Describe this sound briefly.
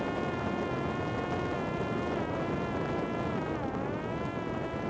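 Parrot Disco fixed-wing drone's electric motor and propeller whining steadily in flight, over a constant rush of wind across the airframe.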